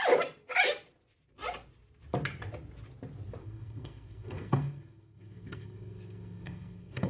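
A sheet of rubber being handled and pressed down onto a wooden push-block base, rustling loudly twice near the start. Plastic spring clamps are then snapped on, giving a few sharp clicks over a steady low hum.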